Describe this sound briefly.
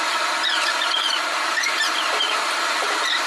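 Kitchen sound sped up: voices and kitchen clatter turned into rapid, high squeaky chirps over a steady hum.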